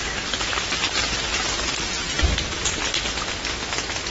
Soundscapes > Urban
Subject : Recording the morning church bells in Gergueil from under a big chestnut tree. Date YMD : 2025 September 01 Around 06h58 Location : Gergueil 21410 Bourgogne-Franche-Comté Côte-d'Or France. Sennheiser MKE600 with stock windcover. P48, no filter. Weather : Slight rain. Processing : Trimmed and normalised in Audacity. Notes : You can hear a bus park near the town hall and leave its engine on. It had more patience than I did. (I was standing in an akward position holding the H2n.)